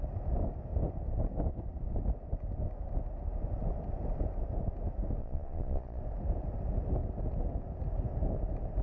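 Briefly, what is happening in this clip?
Wind buffeting the microphone over the road noise of a flatbed tow truck driving at speed, a steady, rough rush heavy in the low end.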